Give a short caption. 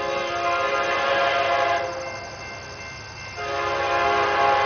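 Amtrak locomotive's air horn sounding a series of long blasts and one short one as the train approaches a road crossing, growing louder. The last long blast drops in pitch as the locomotive passes.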